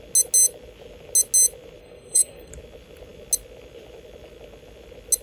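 Casio AQ-800 digital-analogue watch beeping as its side buttons are pressed, each press changing the LCD display. There are two quick double beeps about a second apart, then single beeps spaced out by a second or two, the last ones fainter. A faint steady hum runs underneath.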